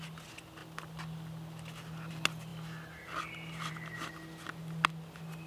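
Split spruce root cord being drawn through punched holes in a birch bark container: scratchy rubbing and squeaks of root against bark, with two sharp clicks about two and five seconds in.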